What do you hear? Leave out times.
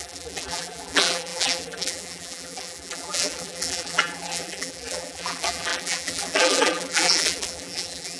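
Meat slices grilling on a wire rack over a clay charcoal stove: a steady hiss of sizzling with irregular sharp crackles and pops scattered throughout, a few of them much louder than the rest.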